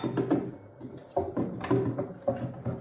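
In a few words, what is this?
ornaments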